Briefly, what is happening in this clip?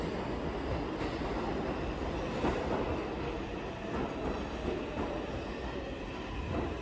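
An R142 subway train pulling into the station, a steady loud rumble of steel wheels on the rails as the cars roll past the platform.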